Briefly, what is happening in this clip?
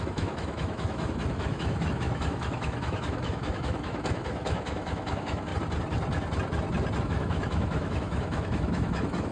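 Single-cylinder stationary diesel engine running steadily with a rapid chug, driving a sugarcane crusher's rollers through a flywheel and belt as cane is fed in.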